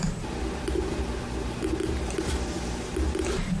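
A handful of faint, irregularly spaced clicks from a computer mouse button as straight lines are drawn in a paint program, over a low steady room hum.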